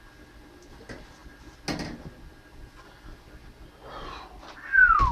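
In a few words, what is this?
cough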